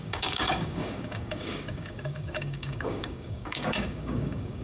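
Light metal clicks and taps as a compression tester's gauge and hose adapter are handled and fitted into a spark plug hole on the cylinder head: a quick cluster of clicks about half a second in, and two more near the end.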